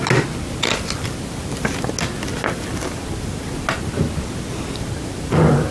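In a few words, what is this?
CD case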